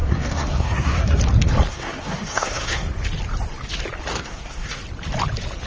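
Wind rumbling on the phone's microphone over open tidal flats, stopping sharply at a cut about one and a half seconds in. After the cut there is quieter wind with scattered light splashes of feet walking through shallow water on wet sand.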